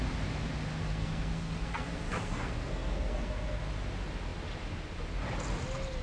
Berlin: Vermessungspunkt Friedelstraße / Maybachufer - Klangvermessung Kreuzkölln ::: 09.12.2010 ::: 16:12
Berlin, Germany, 9 December 2010